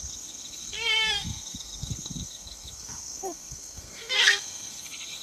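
A goat bleating twice: a wavering call about half a second in, then a shorter, louder one near the end.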